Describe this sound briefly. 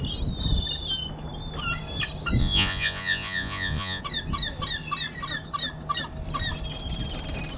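Birds calling over and over: a run of quick repeated chirps.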